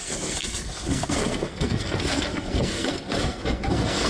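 A flattened cardboard box being swung open and folded into shape by hand: irregular scraping, flapping and knocking of cardboard that gets busier about a second in.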